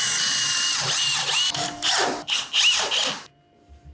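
Cordless drill driver driving a screw through a wooden runner into the spoilboard. It runs with a steady whine, then in two short runs whose pitch rises and falls as the trigger is eased, and stops about three and a half seconds in.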